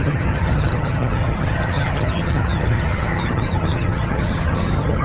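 Small birds chirping and singing in short scattered calls over a steady low rumble of wind on the microphone.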